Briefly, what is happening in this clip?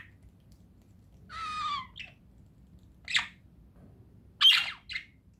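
Budgerigar calls: a series of short, sharp squawks, about seven in all.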